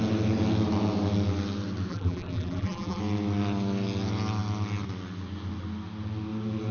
Silverstone Circuit, Towcester, UK - British Motorcycle Grand Prix 2018... moto one ...
British Motorcycle Grand Prix 2018 ... moto one ... free practice one ... maggotts ... lavalier mics clipped to sandwich box ...